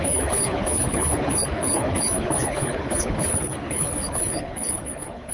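Great tit nestlings begging: a rapid series of very thin, high calls, about three or four a second, over a steady background hiss, fading out near the end.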